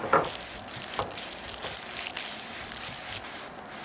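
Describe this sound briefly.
Handling noises of painting prep and work: a plastic wrapper and disposable plastic gloves rustling and crinkling, and a paintbrush rubbing across wooden boards, with a few louder, irregular scrapes.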